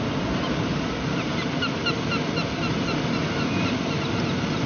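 Strong wind rushing in through an open window high up, a steady low rush. A run of faint short chirps comes partway through.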